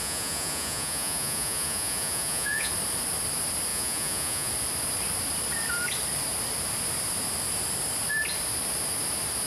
桃米巷, 桃米里, Taiwan - Birds call
Birds singing, Traffic Sound
Zoom H2n MS+XY
Puli Township, 桃米巷11-3號, 13 August 2015